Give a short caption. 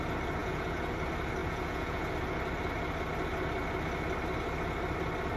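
Diesel railcar engine running steadily.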